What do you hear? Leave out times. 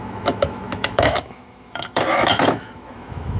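Front seal being pried out of a 4L60E transmission's aluminium front pump with a screwdriver.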